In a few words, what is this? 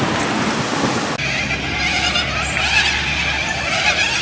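birds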